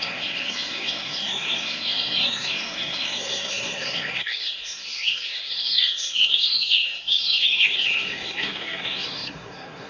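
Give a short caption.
Garden birdsong, several songbirds singing and chirping together.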